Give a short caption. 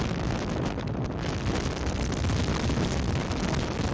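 Loud, steady wind rush buffeting the phone's microphone from a moving vehicle, with the vehicle's road noise underneath.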